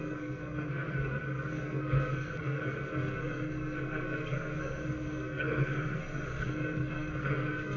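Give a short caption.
Aluminium workboat's engines running steadily under way, mixed with wind and water noise.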